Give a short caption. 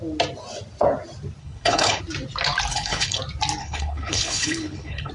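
A steel knife clanking against a metal cooking pot in a few sharp knocks.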